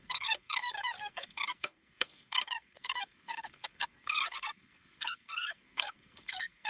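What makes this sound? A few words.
animal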